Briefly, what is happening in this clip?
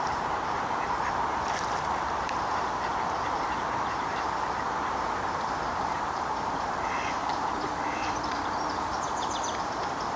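Mallards quacking now and then.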